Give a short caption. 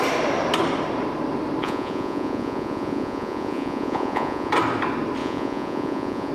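28" x 72" Axelson engine lathe running under power: a steady geared whir from the headstock with a faint whine, broken by several irregular knocks and clatters.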